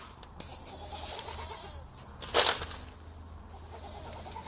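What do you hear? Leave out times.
Poultry calling from a pen.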